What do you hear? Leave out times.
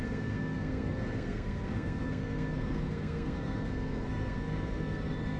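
Airbus A330's twin jet engines spooling up to takeoff thrust, heard inside the cabin.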